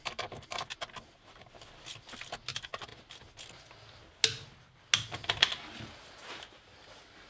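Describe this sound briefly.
Steel socket and extension clicking and clinking on the wheel nuts as they are turned and tightened.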